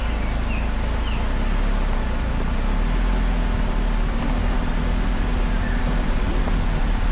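Toyota Veloz driving along a bumpy dirt trail: a steady low rumble of engine and road noise.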